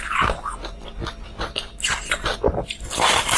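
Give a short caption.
Crunching bites into a porous, frosty slab of rainbow-coloured ice, with chewing of the pieces in between. The crunches come irregularly.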